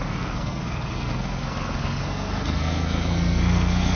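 Auto-rickshaw engine running close by, growing louder about three seconds in as it moves off.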